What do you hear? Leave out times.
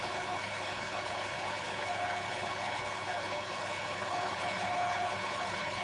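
1988 Goblin Solo 302A cylinder vacuum cleaner running steadily with a steady whine while its floor nozzle is worked back and forth over carpet.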